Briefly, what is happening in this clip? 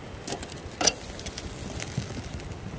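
Pork chops and vegetable skewers grilling over charcoal in a small kettle grill: a faint sizzle, with scattered sharp clicks as metal tongs turn the meat on the grate.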